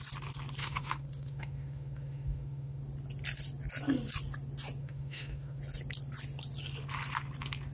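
A person crunching and chewing hot chips close to the microphone, in quick crisp bites, with a pause of about two seconds near the start before the crunching picks up again.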